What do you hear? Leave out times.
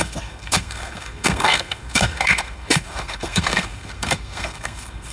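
A long-handled spade digging into garden soil.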